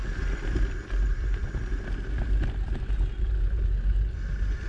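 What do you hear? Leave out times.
Mountain bike rolling along a dirt singletrack, heard from a camera on the rider or bike: a steady low rumble with scattered clicks and rattles as the tyres run over small stones and roots.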